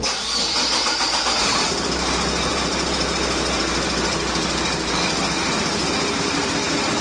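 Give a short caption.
Used 2009 Mack MP7 inline-six turbo diesel running on a test stand.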